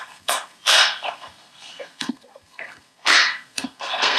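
A series of sharp clicks and knocks, about six in four seconds, the loudest about a second in and again past three seconds, with quiet between them.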